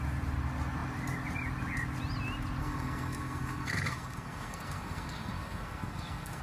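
Hoofbeats of a ridden Icelandic horse moving on arena sand, with a few short bird chirps early on. A single short, loud burst about three and a half seconds in is the loudest sound.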